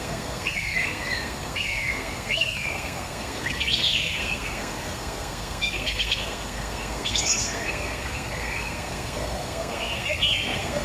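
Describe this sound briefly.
Songbirds singing at dusk.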